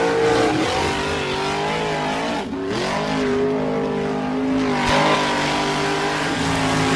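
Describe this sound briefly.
Racing car engines revving and accelerating, their pitch rising and falling over and over as several cars speed by.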